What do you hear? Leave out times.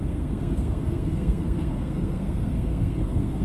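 Steady low rumble of engine and airflow noise inside a Boeing 737-700's cabin in flight.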